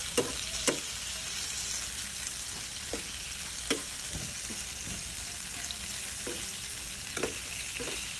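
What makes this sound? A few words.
frying pan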